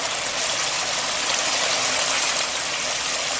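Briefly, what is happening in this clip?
Shallow stream water running steadily over and around a fallen log, an even rushing and splashing.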